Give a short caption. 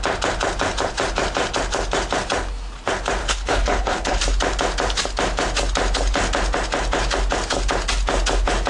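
Japanese vegetable knife shredding cabbage on a plastic cutting board: long runs of rapid, even chopping strokes, each knocking on the board.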